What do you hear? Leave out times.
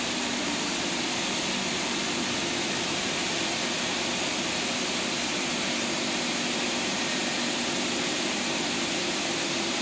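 Touchless car wash drying blowers running.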